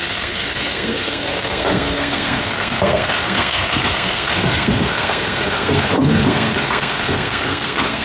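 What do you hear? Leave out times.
Italian hot sausage sizzling as it fries in oil in a pan, a steady hiss.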